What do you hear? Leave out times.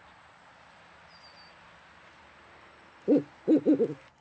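Owl hooting in four bouts of several short hoots each.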